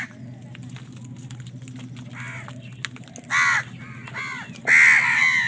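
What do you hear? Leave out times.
House crows cawing, about six calls from different birds.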